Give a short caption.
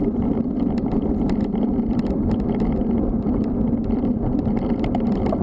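Steady wind and tyre noise from a moving bicycle, picked up by a camera riding along on it, with a constant low hum and scattered small ticks and rattles.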